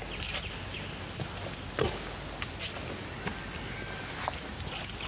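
Steady high-pitched drone of an insect chorus, with one sharp click about one and a half seconds in.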